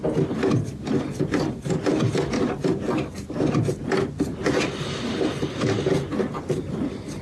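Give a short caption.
Bernina B 570 sewing machine stitching a zigzag seam through a bag panel at a slow, uneven pace with its dual feed engaged: a faint run of irregular clicks and mechanical ticking from the needle and feed.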